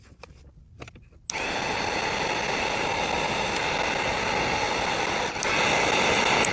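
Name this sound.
heat gun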